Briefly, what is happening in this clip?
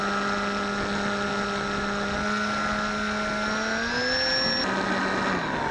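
Electric motor and pusher propeller of a Bixler v1.1 foam RC plane, heard from on board.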